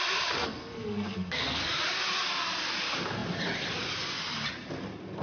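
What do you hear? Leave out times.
RC monster truck's electric motor and drivetrain whining under throttle as it runs across concrete and launches off a ramp.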